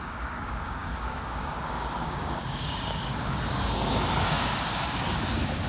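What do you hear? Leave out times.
Road traffic.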